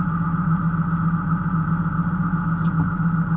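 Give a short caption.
Tractor engine running steadily with the plough lifted.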